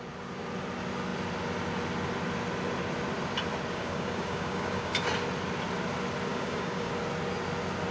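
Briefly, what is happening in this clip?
Railway ballast regulator's diesel engine running steadily.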